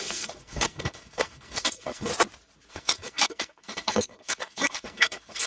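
Household things being handled and put away while tidying: a short rustle at the start, then an irregular run of small knocks, clicks and rustles.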